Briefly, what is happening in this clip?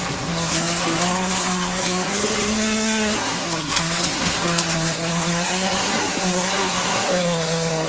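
Rallycross race car's engine running hard through a heat.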